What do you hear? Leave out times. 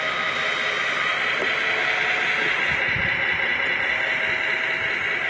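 Electric motors and gearing of a radio-controlled model tipper truck whining steadily.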